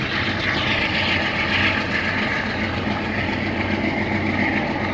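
Amtrak passenger train rolling away on curved track: steady wheel-on-rail noise, louder in the first couple of seconds, with the diesel locomotive running underneath.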